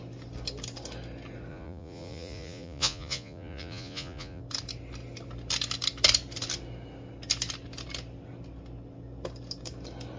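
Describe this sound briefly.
Light crinkling and clicking of aluminium foil and sticky fries under fingers as sauce-coated fries are pulled apart on a foil-lined sheet pan. The crinkles come in irregular scattered clusters.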